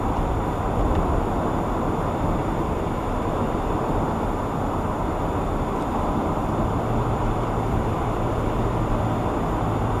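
Steady road noise inside a moving car's cabin: tyres on asphalt and the engine's low drone, an even rumble with a low hum that grows a little stronger for a few seconds past the middle.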